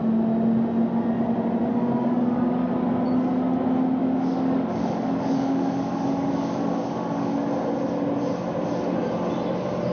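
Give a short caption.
C151 train running between stations with its Mitsubishi GTO-chopper traction whine over the rumble of wheels on rail.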